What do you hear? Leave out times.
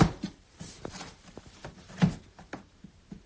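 Handling noise: scattered light taps and rustles from a cardboard drone box being held and moved close to the microphone.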